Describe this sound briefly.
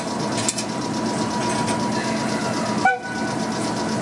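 Ōigawa Railway ED90 rack electric locomotive standing close by, running with a steady hum and a thin, steady high whine.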